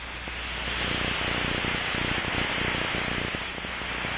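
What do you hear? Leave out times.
Pressurized gas leak heard through an Ultraprobe 2000 ultrasonic leak detector: turbulent escaping gas, converted to a steady rushing hiss.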